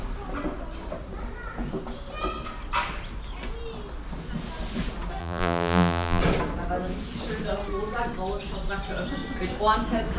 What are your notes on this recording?
inside a horse stable, the sound of eating and snorring horses, steps and kids on the cobble stone pavement, soundmap nrw - social ambiences and topographic field recordings